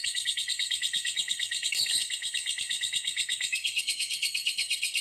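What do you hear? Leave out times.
Lovebird singing its long "ngekek": an unbroken, very rapid high-pitched chattering trill.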